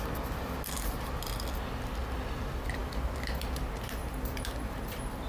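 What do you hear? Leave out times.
Scattered light clicks and small metallic jingles as a small dog noses and mouths its ball and toys, over a steady low room hum.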